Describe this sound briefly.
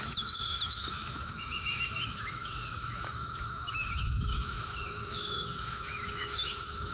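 Steady, even drone of a distant periodical cicada chorus, with a higher insect hiss above it and scattered bird chirps.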